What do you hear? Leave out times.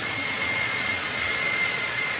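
Steady hiss with a thin whine from the small electric motors of model vehicles running on a model railway layout.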